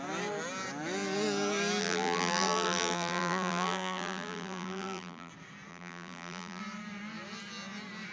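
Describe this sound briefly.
A mini youth ATV's small engine revving hard and falling off again and again as the quad accelerates, jumps and corners on a dirt track, its pitch climbing and dropping in waves over a steadier engine drone.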